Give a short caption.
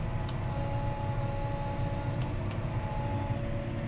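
John Deere 6215R tractor's six-cylinder diesel running steadily under field load.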